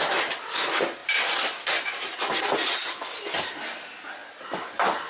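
Hand tools and sockets clinking and rattling against metal: irregular short clinks and rustling, with no steady rhythm.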